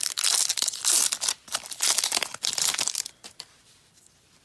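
Foil wrapper of a Pokémon Team Up booster pack being torn open and crinkled by hand. The crackling lasts about three seconds, then stops, leaving a few faint ticks.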